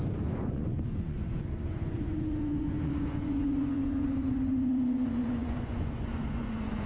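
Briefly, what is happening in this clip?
Sport motorcycle engine under way, mixed with wind rushing over the microphone.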